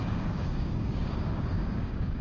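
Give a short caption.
C-17 Globemaster III's four Pratt & Whitney F117 turbofan engines running at high power for the takeoff roll.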